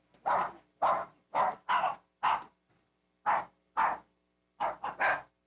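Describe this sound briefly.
Small dog barking.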